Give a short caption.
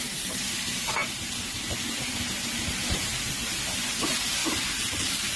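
Sliced luffa sizzling in a small pan on a gas burner while a silicone spatula stirs it, a steady frying hiss.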